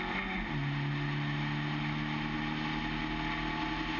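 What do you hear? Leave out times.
Spec Racer Ford's four-cylinder engine running hard at racing speed, heard from the open cockpit with wind noise.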